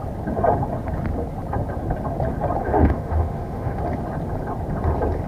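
Wind buffeting the microphone over water lapping and slapping against the hull of a motorboat lying still at sea, with a few sharper splashes about a half and two and a half seconds in.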